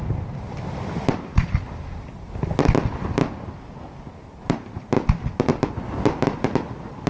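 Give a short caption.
Aerial firework shells bursting overhead in an irregular series of sharp bangs, often several in quick succession with short gaps between the clusters.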